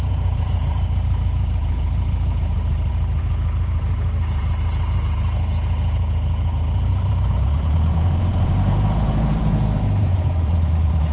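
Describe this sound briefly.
Single-engine light airplane's piston engine and propeller running while taxiing, heard from inside the cockpit.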